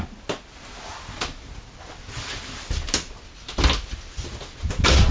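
A hinged, framed glass shower door being opened: scattered light knocks and clicks, then a louder bang with a brief ring about four and a half seconds in as the door swings and meets its frame.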